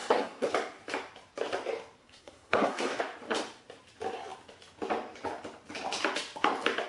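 Plastic stacking cups clattering and knocking against one another and the hard floor as a dog picks them up in its mouth and drops them onto a stack, in a run of irregular knocks.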